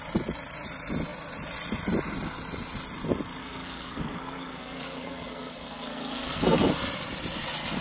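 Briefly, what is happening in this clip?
Small engine of a homemade two-wheel-drive motorcycle running in soft sand.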